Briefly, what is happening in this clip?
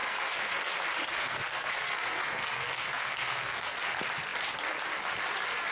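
Audience applauding, many hands clapping at a steady strength.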